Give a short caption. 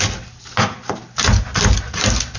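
Knife chopping vegetables on a cutting board.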